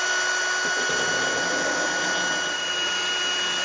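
Cordless drill with a diamond tile bit boring a drainage hole through the base of a porous planter bowl. The motor runs at a steady full speed, a constant high whine over the gritty grinding of the bit cutting the material.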